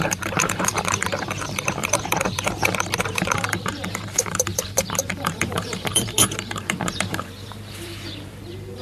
Cafe em Barca dAlva, Douro, Portugal. Mapa Sonoro do rio Douro. Caffe in Barca dAlva, Douro, portugal. Douro River Sound Map
19 February 2014